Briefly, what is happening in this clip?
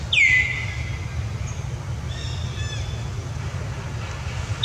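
A bird calling.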